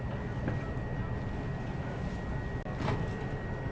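Steady low electrical hum of convenience-store appliances, with a faint high whine over it and a short click about three seconds in.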